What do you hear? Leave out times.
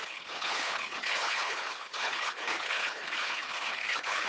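Alpine skis scraping and hissing over packed snow on a downhill run.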